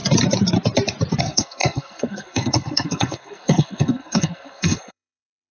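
Computer keyboard typing: a quick run of key clicks, then a few slower, separate keystrokes, cutting off suddenly about five seconds in.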